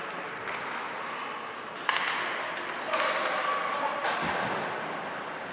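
Ice hockey play in a rink: a few sharp cracks of stick and puck, the loudest about two seconds in, over a steady arena hum with distant shouting voices.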